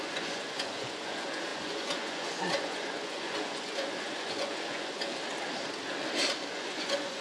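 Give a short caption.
Road bicycles labouring up a very steep grade at walking pace: a steady whir of chains and tyres on asphalt.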